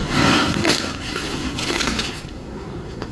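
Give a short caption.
Sweet corn plants rustling as they are handled, with several sharp snaps as ears of corn are broken off the stalks by hand.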